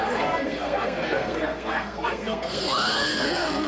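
A yellow plastic toy whistle held in a man's mouth, sounding with his breath as a mock snore: about three seconds in a breathy whistle rises and then falls in pitch. Steady crowd chatter runs underneath.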